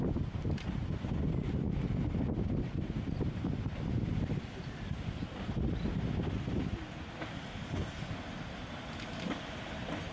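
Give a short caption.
British Rail Class 121 single-car diesel multiple unit approaching, its engine and wheels on the rails growing steadily louder as it nears.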